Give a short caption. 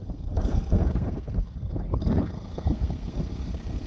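Motorcycle engine running as the bike is ridden off-road, climbing through tall grass on a slope.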